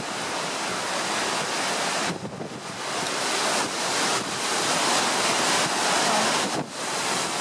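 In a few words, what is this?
wind and waves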